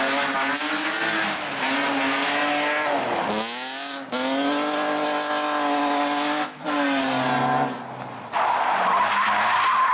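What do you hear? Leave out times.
Small petrol-engined rally cars driven flat out on loose gravel, one after another: engines revving high and dropping sharply at each gear change. Tyres slide and scrabble on the gravel.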